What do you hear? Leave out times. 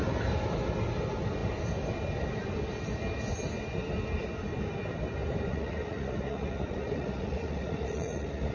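Amtrak Pacific Surfliner passenger train, led by a Siemens SC-44 Charger diesel locomotive, rolling past at speed: a loud, steady rumble of bilevel cars' wheels on the rails.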